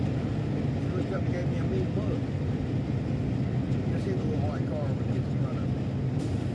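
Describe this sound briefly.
Semi truck cruising on the highway, heard from inside the cab: a steady low drone of engine and road noise.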